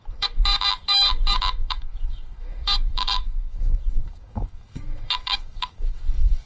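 Garrett AT Max metal detector giving several bursts of short, buzzy beeping target tones, over a low rumble.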